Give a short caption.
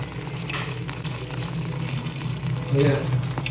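Hot milk tea poured through a steel tea strainer into a pot, a steady bubbling, splashing liquid sound over a low steady hum.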